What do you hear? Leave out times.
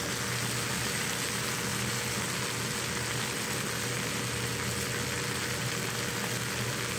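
Steak sizzling steadily in hot fat in a cast iron skillet.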